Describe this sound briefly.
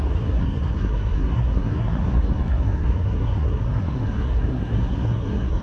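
Running noise inside the cabin of a Shinkansen Kamome train at speed: a steady heavy rumble with a faint steady whine on top.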